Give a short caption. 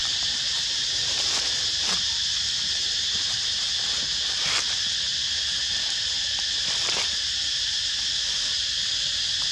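Steady, high-pitched insect chorus droning without a break. Scattered short crackles of dry leaves rustle as young macaques tussle on the leaf litter.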